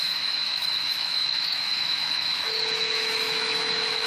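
Crickets chirping steadily at a high pitch. About two-thirds of the way in, a telephone ringback tone starts and holds for about two seconds: the call ringing at the other end before it is answered.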